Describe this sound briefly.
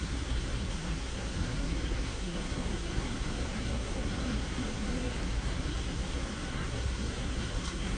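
Steady low rumble inside the cockpit of a Boeing 787 as it taxis.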